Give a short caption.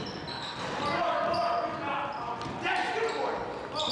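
Indoor basketball game: players' voices calling out indistinctly over a basketball bouncing on a hardwood court, echoing in a large gym.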